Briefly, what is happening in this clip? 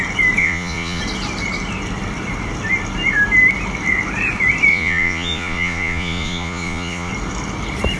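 Birds chirping.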